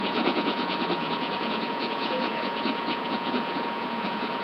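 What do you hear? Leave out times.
Drawing on paper: faint, quick, short scratching strokes, like hair being sketched in, over a thin steady tone.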